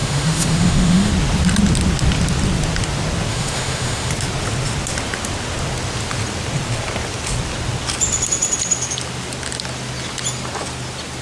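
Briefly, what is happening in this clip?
Instant coffee being poured and stirred in an enamel camp mug: scattered small clicks, taps and scrapes against the mug, over a low steady rumble. A few short, faint, high chirps come now and then.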